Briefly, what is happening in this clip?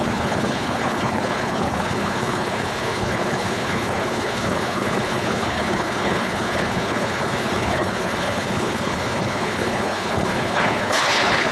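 MIC-18-1 rotary can filling and seaming machine running, with steady mechanical noise.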